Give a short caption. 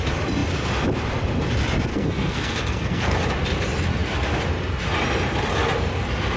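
Double-stack intermodal well cars rolling past: a steady rumble and clatter of steel wheels on rail.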